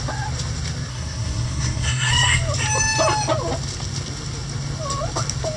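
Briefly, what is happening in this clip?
Bantam chickens clucking and calling.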